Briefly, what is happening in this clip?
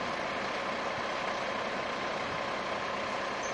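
Peterbilt semi truck's diesel engine running steadily at idle as the rig creeps forward, under a constant hiss.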